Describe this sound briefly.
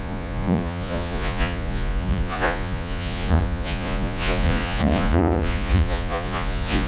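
Hands working bread dough in a plastic bowl and pressing pieces onto a floured wooden table, with scattered soft knocks and thumps.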